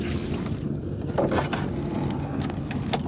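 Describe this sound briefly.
A small boat engine running steadily, under water splashing and scattered clicks and knocks as a gill net is hauled in.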